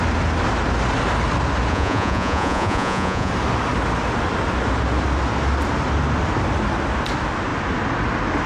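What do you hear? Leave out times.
Steady city street traffic.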